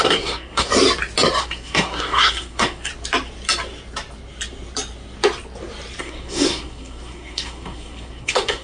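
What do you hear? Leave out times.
A metal spoon and chopsticks clinking and scraping against plates and bowls while eating, in scattered sharp clicks.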